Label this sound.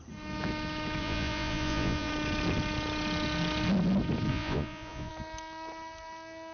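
electric motor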